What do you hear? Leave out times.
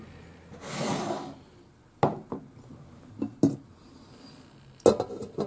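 Tableware knocking and clinking on a table: a spoon in a glass bowl, bowls and a cup set down, and a glass lid set on a soup pot, as a string of sharp separate knocks.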